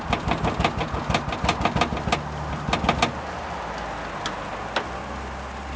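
Metal tool clicking against the power antenna's mounting hardware in a car body panel as it is loosened by hand: a quick, irregular run of sharp clicks for a few seconds, then two single clicks. A low steady hum lies underneath.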